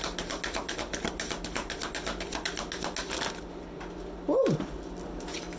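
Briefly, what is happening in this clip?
Tarot deck shuffled by hand.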